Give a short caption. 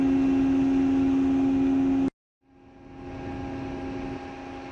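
Steady machinery hum aboard a ship.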